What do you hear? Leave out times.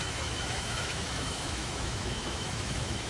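Norfolk & Western 611, a J-class 4-8-4 steam locomotive.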